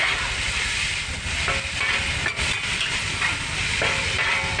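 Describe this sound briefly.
Fried noodles and vegetables sizzling in a wide steel wok while a metal spatula stirs and scrapes them against the pan.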